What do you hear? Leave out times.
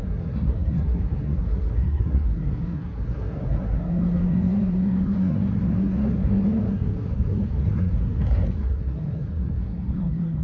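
2004 Fiat Stilo Abarth's 2.4-litre 20-valve five-cylinder engine pulling hard under load.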